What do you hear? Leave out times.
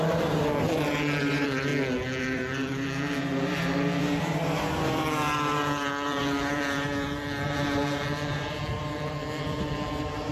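Engines of 270 micro sprint cars lapping a dirt oval in practice.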